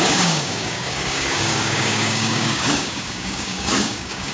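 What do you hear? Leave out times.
Off-road tube-chassis buggy's engine revving hard under load on a steep dirt climb, its pitch swinging up and down.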